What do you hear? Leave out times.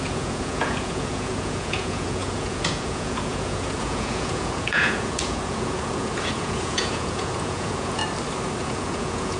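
Metal spoon clinking against bowls and a plate while eating: a scattered series of faint taps.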